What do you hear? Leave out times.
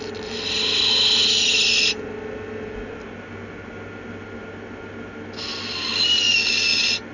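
Electric potter's wheel running with a steady hum.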